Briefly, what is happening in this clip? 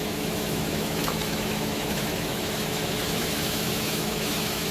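Pots on an electric stovetop bubbling and sizzling: an even hiss with scattered crackles, over a steady low hum.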